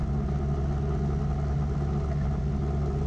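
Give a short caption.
Motorbike engine running steadily at cruising speed, with constant wind and road noise from riding.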